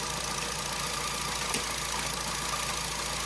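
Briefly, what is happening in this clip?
Nissan Grand Livina's four-cylinder petrol engine idling steadily, heard from the open engine bay, with a few sharp clicks over it.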